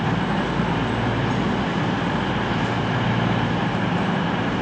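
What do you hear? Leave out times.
East Midlands Railway Class 222 Meridian diesel multiple unit running slowly past, its underfloor diesel engines droning steadily. A few short, high-pitched wheel squeals come from the wheels on the curving track.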